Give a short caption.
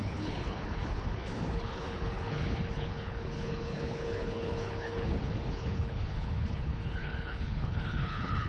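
Wind rumbling over the microphone on a moving chair swing ride.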